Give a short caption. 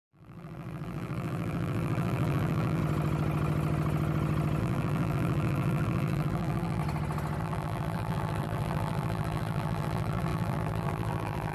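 Yamakoyo ZS1100 16 hp single-cylinder diesel engine running steadily, with an even, rapid firing beat.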